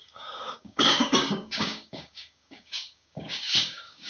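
A man coughing several times in a row, the loudest coughs coming about a second in, followed by a few softer coughs near the end.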